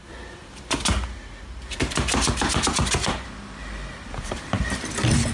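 Samoyed puppy chewing a knotted rope toy: irregular sharp clicks and crunches of teeth, densest about two to three seconds in, with a few more near the end.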